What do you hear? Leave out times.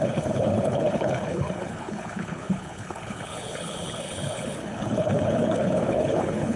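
Scuba diver breathing through a regulator, heard underwater.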